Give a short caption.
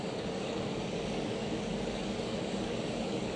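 Marina boat-lifting forklift's engine running steadily.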